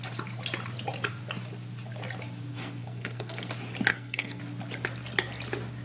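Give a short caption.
Pit bull snapping and slurping at water in a stainless steel bowl, going after floating treats: irregular wet splashes, slurps and chewing sounds. A steady low hum runs underneath.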